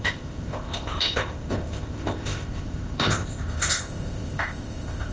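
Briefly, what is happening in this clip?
Scattered light clinks and taps of a utensil against a mixing bowl while mixing hush puppy batter.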